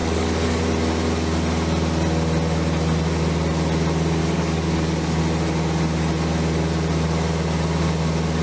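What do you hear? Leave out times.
Cessna 172's piston engine and propeller running steadily in flight, heard inside the cabin as a loud, constant drone.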